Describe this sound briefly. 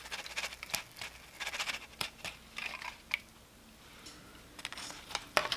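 Doughnuts frying in a pan of hot oil, crackling and popping irregularly, with light clicks of wooden chopsticks handling them.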